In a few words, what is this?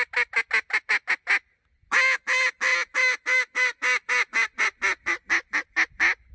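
duck call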